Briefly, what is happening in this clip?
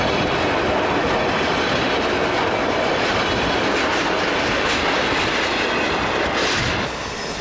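Santa Fe freight train passing close by, its cars and wheels running noisily on the rails.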